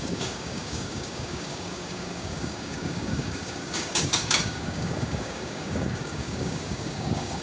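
A stationary tram at a stop, with a steady low rumble. Around three and a half seconds in its doors open, with a quick run of clicks and clunks, preceded by a faint thin tone.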